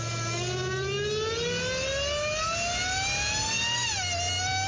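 Supercharger whine from a Dodge Challenger SRT Hellcat's supercharged 6.2-litre V8 under acceleration, with its Legmaker intake fitted and heard from inside the engine bay. The whine climbs steadily in pitch with the revs, drops sharply about four seconds in, then climbs again, over a low engine rumble.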